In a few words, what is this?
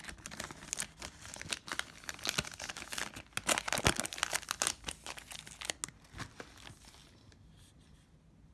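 foil wrapper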